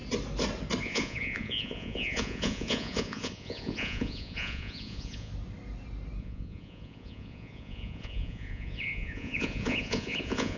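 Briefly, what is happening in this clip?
A small wire whisk clicking rapidly against a glass bowl as it beats a thin sauce, in two spells.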